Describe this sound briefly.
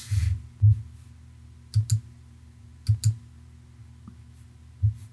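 Soft scattered clicks and low thumps close to the microphone, several of them in quick pairs, over a faint steady hum.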